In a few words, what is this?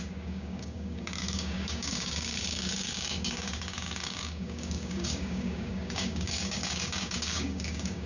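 comb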